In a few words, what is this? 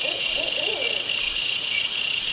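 cricket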